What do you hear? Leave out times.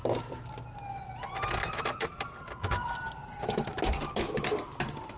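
An emergency vehicle's siren wailing in the distance, slowly rising and falling throughout.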